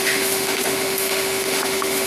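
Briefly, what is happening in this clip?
Siberian husky puppy gnawing a rawhide bone.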